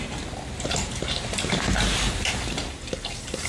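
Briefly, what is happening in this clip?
A dog lapping water from a stainless steel pot, a long run of wet lapping splashes and drips.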